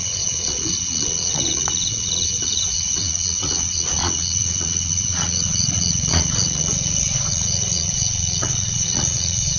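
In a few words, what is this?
pig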